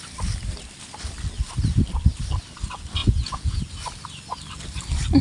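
Chickens clucking with scattered short calls, over low rustling and thumps. A brief squealing call rises and falls near the end.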